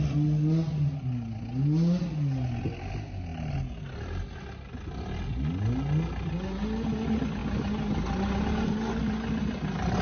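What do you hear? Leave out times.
Off-road 4x4 jeep engine revving up and down again and again as the jeep claws through deep dirt ruts under load, each rev rising and falling in pitch.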